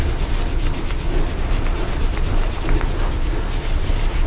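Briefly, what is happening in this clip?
Oil pastel rubbing on paper in rapid back-and-forth scribbling strokes as a child colors in a drawing, going on steadily without a break.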